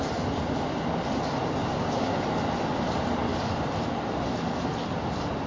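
Steady, even low rumble of outdoor background noise, with faint light rustles over it.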